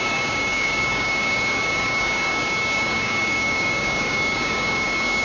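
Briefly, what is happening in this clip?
AW159 Wildcat helicopter hovering low, its rotor and turbines running with a steady pitched drone.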